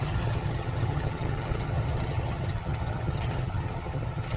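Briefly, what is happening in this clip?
Mahindra tractor's diesel engine running steadily while it pulls a rotavator through stubble.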